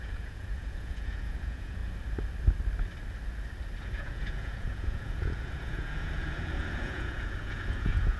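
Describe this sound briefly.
Jeep Wrangler Rubicon crawling slowly over rocks, its engine running low and steady and getting louder as it nears. A few knocks come with it.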